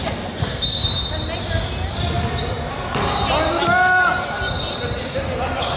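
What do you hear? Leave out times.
Indoor basketball game: a basketball bouncing on a hardwood court with players' footsteps, under shouting voices of players and spectators that echo around the gym hall.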